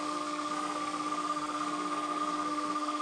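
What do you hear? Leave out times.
ATC CNC router running with its spindle spinning as the dust-hooded head works a board: a steady high whine over even machine noise.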